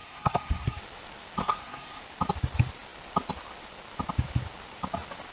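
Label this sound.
computer mouse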